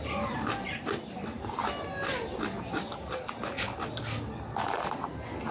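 Close-up chewing of a raw green bell pepper: wet crunching and mouth clicks, with a louder crunch about five seconds in.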